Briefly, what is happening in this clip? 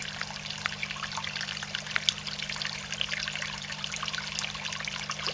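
Water trickling and splashing into a garden koi pond, a steady patter of small droplets over a constant low hum.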